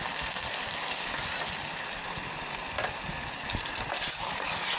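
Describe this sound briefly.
Onions, tomatoes and green chillies sizzling steadily in hot oil in a pan over a portable butane gas stove, with scattered light clicks of stirring.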